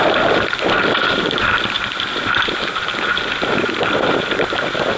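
Mountain bike ridden fast down a dirt trail, rattling and clattering irregularly over the bumps, with tyre noise on the dirt underneath.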